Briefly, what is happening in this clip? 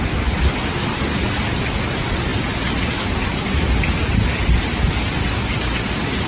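Steady downpour of tropical-storm rain, an even hiss of rain on the ground.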